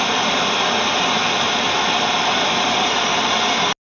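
Steady hiss of white noise like TV static, even and unchanging, that cuts off abruptly near the end.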